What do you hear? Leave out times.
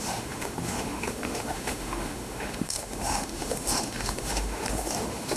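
Close-miked biting and chewing of crisp dried gamtae seaweed sheets: irregular crackly crunches and sharp bites.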